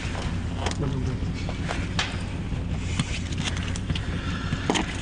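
A steady low mechanical hum, like a motor running, under scattered clicks and knocks of handling, the sharpest about a second in, near the middle and near the end.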